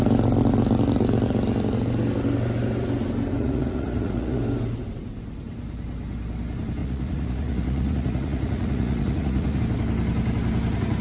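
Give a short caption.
2003 Aprilia Tuono 1000's twin-cylinder engine, breathing through a GPR exhaust, running at a high fast idle on the choke just after a cold start.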